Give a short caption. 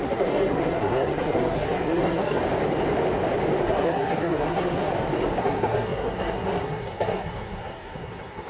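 Electric passenger train crossing a steel girder railway bridge.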